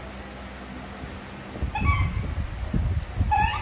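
Young pet macaque monkey giving short high squeaks, one cluster about two seconds in and another near the end. From about two seconds in, low rumbling noise runs underneath.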